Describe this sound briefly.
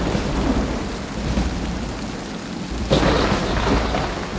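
Thunderstorm.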